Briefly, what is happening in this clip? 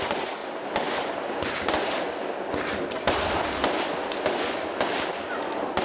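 Aerial firework shells bursting in quick succession.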